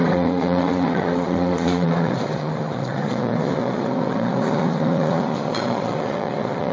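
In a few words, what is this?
car engine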